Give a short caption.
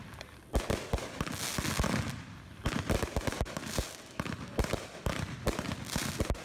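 Aerial fireworks bursting overhead in quick succession: dozens of sharp bangs throughout, many coming in rapid clusters.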